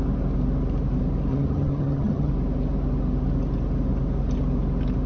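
Car engine idling, heard from inside the cabin as a steady low hum, with a couple of faint clicks near the end.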